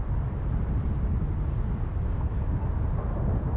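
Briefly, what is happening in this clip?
Car driving along a city street: a steady low rumble of tyre and road noise with wind on the microphone.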